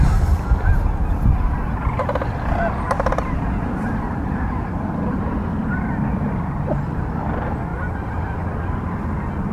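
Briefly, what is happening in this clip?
A flock of sandhill cranes calling.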